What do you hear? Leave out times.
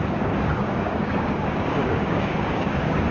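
Wind buffeting the microphone over open water, with water washing and a low steady hum underneath.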